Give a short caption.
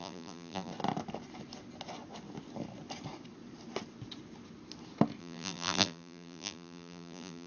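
Duct tape crafting at close range: strips of duct tape cut, peeled and pressed onto a cardboard tape-roll core, giving irregular short snips, rips and taps with pauses between them.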